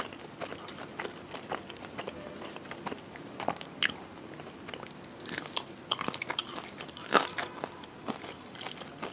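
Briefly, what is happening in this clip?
Close-miked eating: crisp crunching bites and chewing of spice-crusted fried fish, with many sharp crunches spread throughout.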